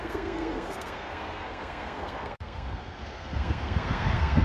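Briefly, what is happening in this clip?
Birmingham Roller pigeons cooing.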